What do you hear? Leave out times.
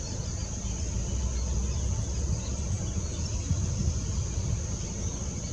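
Outdoor wetland ambience: a steady high-pitched insect drone.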